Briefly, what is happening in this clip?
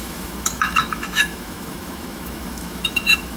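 Cutlery clinking against a plate as a shrimp's tail is cut off.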